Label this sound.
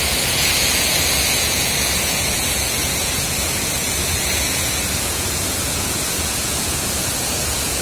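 waterfall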